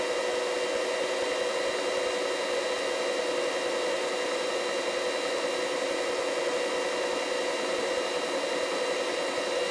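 Search-and-rescue helicopter in flight: the turbine engine and rotors make a loud, steady whine of several held tones over a constant hiss.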